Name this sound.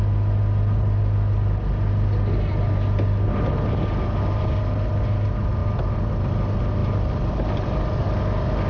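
boat engine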